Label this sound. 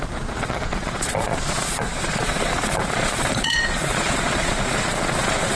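spoon in pot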